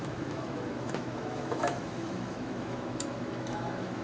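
Steady hum of a running motor, with three sharp metal clicks about a second apart as hands work on hose fittings.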